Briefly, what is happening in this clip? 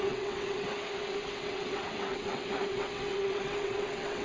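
Blow dryer running steadily with a constant whine while drying a dog's coat.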